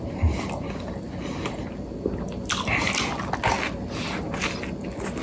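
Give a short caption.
A man biting into and chewing a mouthful of vegetarian sub sandwich: faint crunching and mouth clicks at irregular moments.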